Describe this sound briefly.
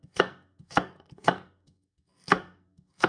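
Knife slicing through carrots and striking a cutting board.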